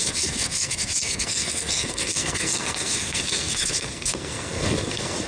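Fast, repeated rubbing and rasping strokes as the carbon fishing pole is handled and shipped back hand over hand to land a hooked perch, fading out about three and a half seconds in. One sharp click comes soon after, then a soft thump.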